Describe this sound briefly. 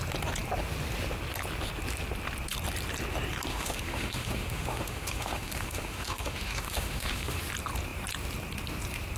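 Close-up chewing and biting into salt-grilled king prawns, with irregular crunches and crackles from the shells as they are bitten and peeled.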